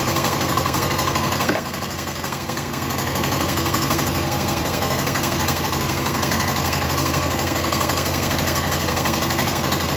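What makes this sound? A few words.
diesel engine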